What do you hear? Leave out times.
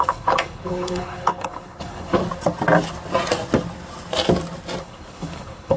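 Hand tools striking wood.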